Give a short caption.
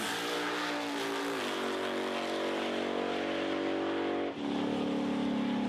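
Drag racing cars at full throttle, engines revving in repeated rising and falling sweeps through burnouts and launches off the line. The sound changes abruptly several times.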